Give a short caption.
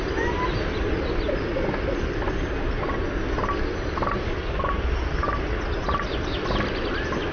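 Outdoor ambience: a steady background hiss and low rumble.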